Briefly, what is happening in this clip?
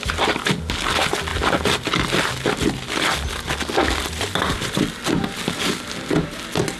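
Hands squeezing and kneading a soft yellow butter slime with foam soap being worked in, making irregular sticky squishes, clicks and small crackling pops.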